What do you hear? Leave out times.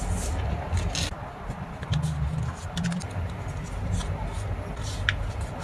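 Origami paper being folded and creased by hand: irregular crisp crinkles and rustles of the paper sheet.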